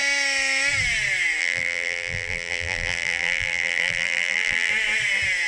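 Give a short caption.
Stihl 021 two-stroke chainsaw revved to full throttle and let back toward idle several times.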